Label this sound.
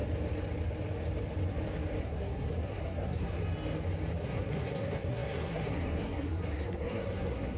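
traffic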